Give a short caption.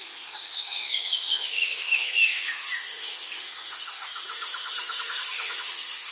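Dense chorus of wild birds singing.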